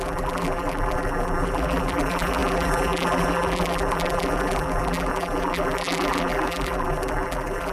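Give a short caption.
Sea waves surging and washing back.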